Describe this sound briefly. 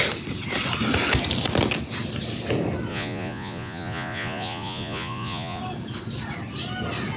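Rigid plastic card toploader being handled as a trading card slides out.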